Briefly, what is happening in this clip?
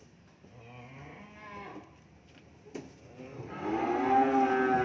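Young beef calves bawling repeatedly while being unloaded from a livestock truck: a few faint calls.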